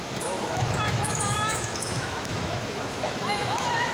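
Indoor basketball game: a basketball bouncing, sneakers squeaking on the court floor, and players' voices calling out.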